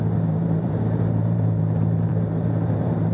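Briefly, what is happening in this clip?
Steady drone of a Cessna 310's two piston engines and propellers in flight: a low, even hum that holds its pitch.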